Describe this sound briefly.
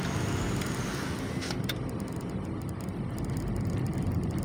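Steady low rumble of a car's engine and tyres on the road, heard from inside the cabin while driving.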